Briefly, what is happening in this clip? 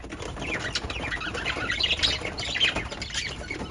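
Budgerigars chirping.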